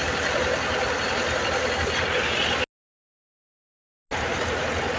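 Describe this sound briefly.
Tractor-driven drum thresher running steadily, with the YTO EF604 tractor's engine held at a low speed of about 1,400–1,500 rpm.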